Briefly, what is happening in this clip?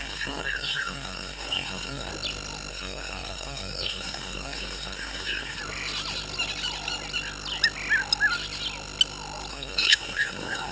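Frogs and birds calling at a waterhole: many short, scattered chirps and croaks.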